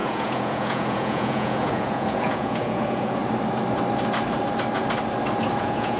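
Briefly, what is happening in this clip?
Inside a moving Scania CN94UA OmniCity city bus: the engine and drivetrain running steadily.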